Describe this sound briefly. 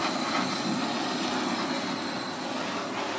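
Handheld butane blowtorch flame running steadily with a roaring hiss as it sears fish fillets on a wire grill, with small crackles throughout.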